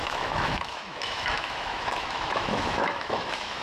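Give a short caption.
Hockey skate blades scraping and carving on rink ice as the wearer skates, with short sharp clacks of hockey sticks and pucks now and then.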